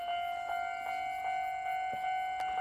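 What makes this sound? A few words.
crossing bell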